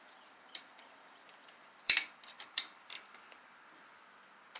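Scattered metal clicks and clinks from a wrench and timing chain against the camshaft sprockets of a Toyota 2AZ-FE engine being timed. The loudest is a sharp metallic clack about two seconds in, followed by a few quicker clinks.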